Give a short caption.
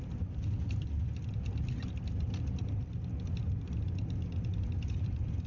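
Steady low rumble of a moving vehicle, heard from inside.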